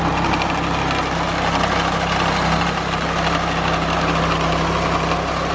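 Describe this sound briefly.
Small petrol engine of a walk-behind chain trencher running steadily under load while its digging chain cuts a narrow trench through soil; a constant low engine hum throughout.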